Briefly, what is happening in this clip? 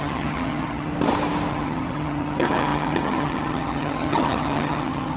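Tennis balls struck back and forth with racquets in a rally on an indoor clay court.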